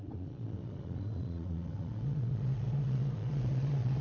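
Malibu wake boat's inboard engine accelerating from a standstill, rising in pitch and growing louder over the first two seconds, then running steady at speed, with the rush of the churning wake.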